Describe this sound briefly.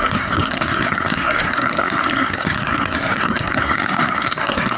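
Waterfall water splashing and pouring right at the action camera, a rushing hiss with many sharp knocks of water striking the camera.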